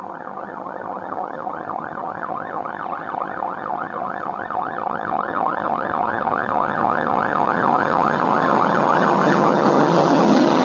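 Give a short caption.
Fire engine siren in a fast yelp, growing louder as the 2005 Freightliner/American LaFrance pumper approaches and passes.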